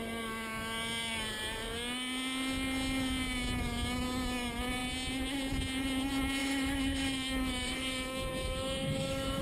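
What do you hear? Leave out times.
RC catamaran boat's motor running at speed on the water, a steady high whine that rises and falls slightly in pitch.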